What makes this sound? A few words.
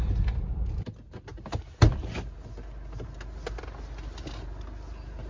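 vehicle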